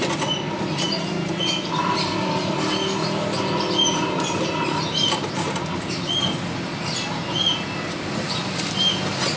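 Slices of bread frying in oil in a nonstick pan on a gas burner: a steady low hiss with light crackles. Short high chirps come about once a second over it.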